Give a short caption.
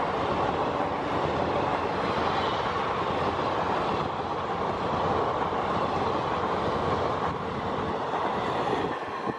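Electric locomotive's horn sounding as an express train approaches at speed.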